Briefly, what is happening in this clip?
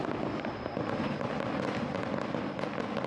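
Aerial fireworks bursting in quick succession.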